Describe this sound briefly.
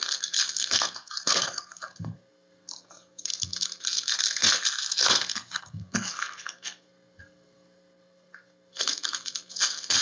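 Foil Panini Prizm basketball card pack wrappers crinkling and tearing as packs are ripped open, in repeated bursts of crackling with sharp snaps, separated by brief pauses while the cards are handled.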